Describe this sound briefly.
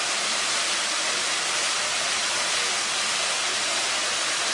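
Fountain jets splashing into their basin: a steady, even hiss of falling water.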